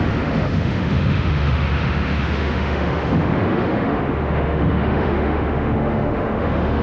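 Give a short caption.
Propeller aircraft engine running steadily, a dense unbroken drone.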